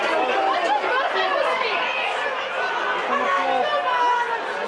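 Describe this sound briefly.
Several people's voices talking and calling at once, overlapping into a steady chatter with no single clear speaker.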